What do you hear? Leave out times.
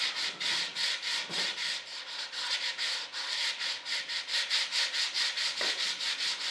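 Hand sanding with fresh sandpaper inside a fiberglassed model-jet intake duct.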